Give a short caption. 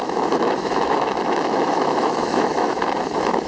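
Steady rushing noise of skiing fast downhill: skis hissing and scraping over the snow, mixed with air rushing past the handheld camera.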